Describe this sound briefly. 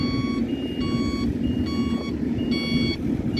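Heavy truck's diesel engine running steadily as it moves a loaded lowbed trailer.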